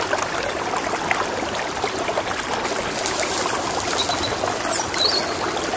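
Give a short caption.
A river rushing steadily over rocks.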